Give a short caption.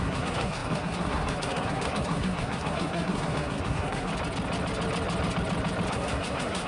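Single-cylinder hot-bulb two-stroke tractor engine running with a steady, even beat.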